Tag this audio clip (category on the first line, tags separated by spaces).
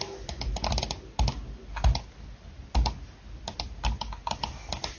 Sound effects > Objects / House appliances
clicks computer game